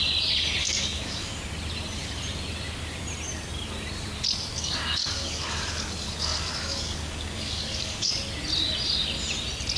Ala village, summer morning in schoolyard
swallows and other birds